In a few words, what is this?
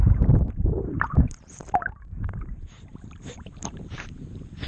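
water splashing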